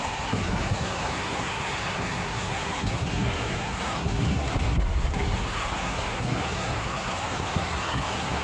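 Traditional Kerala temple fireworks barrage: many overlapping blasts merging into one continuous loud rumble, with no gap between them.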